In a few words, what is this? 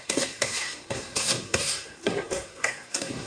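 spoon in pan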